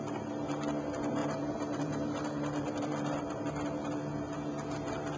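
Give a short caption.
Goodyear blimp's propeller engines droning, a steady hum that holds one pitch.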